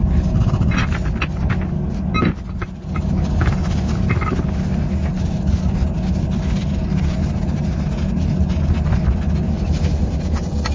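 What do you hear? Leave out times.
A bristle brush scrapes and dabs liquid tannin rust remover onto rusty iron bone-grinder parts in a plastic tray, with scattered sharp clicks and knocks from the brush and parts.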